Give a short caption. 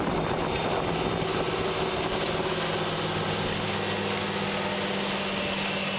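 Large John Deere tractor's diesel engine running steadily under load as it pulls a Horsch Pronto 8 DC seed drill through tilled soil, mixed with the drill's running noise.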